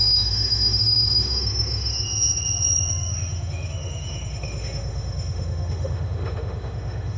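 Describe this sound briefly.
An engineering train of long welded-rail wagons passing with a steady low rumble.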